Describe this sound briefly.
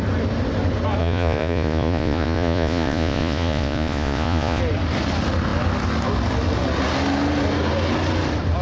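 A pack of dirt late models running their 602 crate V8 engines at slow pace under caution, a steady deep engine rumble as the field lines up double file, with people's voices over it.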